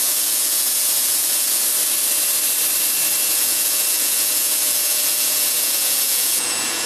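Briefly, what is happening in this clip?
Woodworking CNC router with its spindle running while routing a solid-wood door panel: a steady hiss with a high whine.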